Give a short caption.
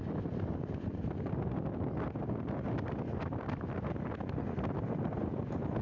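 Wind rushing over the microphone at the open window of a moving vehicle, mixed with its steady road and traffic noise.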